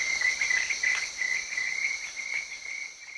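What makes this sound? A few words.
insects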